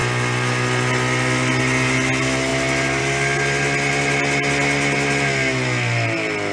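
1978 Jawa 634 350 two-stroke twin engine running steadily, then slowing about five and a half seconds in, its pitch falling as it runs out of fuel and goes lean.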